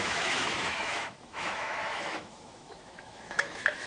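Caulking gun of Liquid Nails construction adhesive being handled and worked: a rushing noise for over a second, a shorter quieter one, then a few sharp clicks of the gun near the end, the last the loudest.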